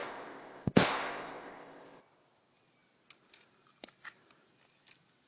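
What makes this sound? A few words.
pistol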